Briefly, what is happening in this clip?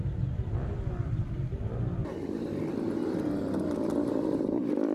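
Small motor scooter engine running while riding.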